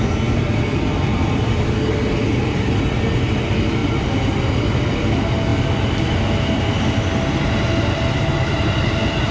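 A ten-car JR 205 series electric commuter train (KRL) passing close by, a steady loud rumble of wheels and running gear on the rails.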